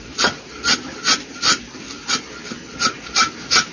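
Short rasping scrapes, repeated about two to three times a second.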